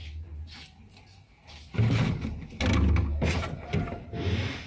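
A few dull thumps and scuffing rustles at irregular intervals, the loudest about three seconds in.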